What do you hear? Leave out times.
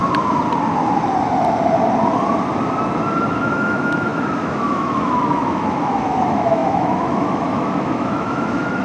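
Fire engine siren going out on a code 3 response.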